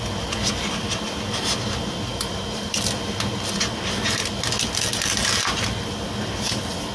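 Fingernails picking at and peeling a paper floral sticker off its backing sheet: faint scattered ticks and crinkles, busier in the second half, with a few sharper clicks.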